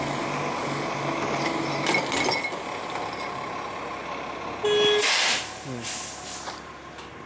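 Side-loading recycling truck's engine running steadily. A few sharp knocks about one and a half seconds in as the arm tips the wheelie bin over. About four and a half seconds in comes a loud burst of air hiss from the truck's air brakes.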